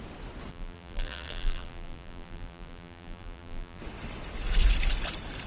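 A hooked smallmouth bass splashing and thrashing at the surface twice, briefly about a second in and more strongly around five seconds in.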